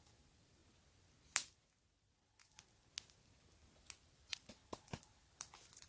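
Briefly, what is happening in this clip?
Wood campfire crackling: irregular sharp pops and snaps over a faint steady hiss.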